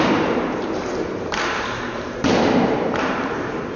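Medicine ball striking a wall during wall-ball shots: two loud thuds about two and a half seconds apart, each ringing on in a large, echoing hall, with a softer thump between them.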